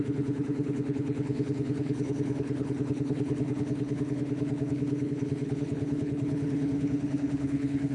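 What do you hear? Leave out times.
Tractor-driven, belt-driven reciprocating air compressor and its power source running steadily, with a fast, even pulse.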